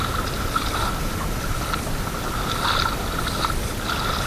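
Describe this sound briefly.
Splashing and sloshing of feet wading through shallow, muddy flowing river water over the steady rush of the current.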